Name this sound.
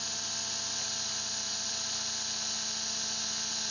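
cordless drill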